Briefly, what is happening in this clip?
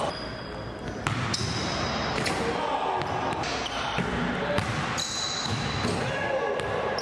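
Basketballs bouncing on a hardwood gym floor and dunks on the rim, with players' voices and shouts, all echoing in a large gym.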